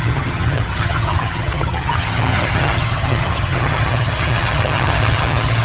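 Lake water lapping and trickling among the concrete tetrapods of a breakwater: small steady splashes and gurgles, with a low steady rumble underneath.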